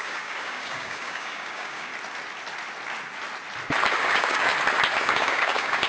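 Audience applauding, rising noticeably louder about three and a half seconds in.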